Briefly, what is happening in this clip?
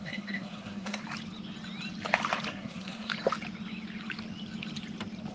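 Fishing reel being cranked as a crappie is reeled in, giving faint scattered clicks over a steady low hum.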